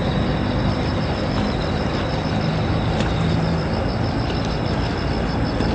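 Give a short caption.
Steady low engine rumble with insects trilling continuously at a high pitch.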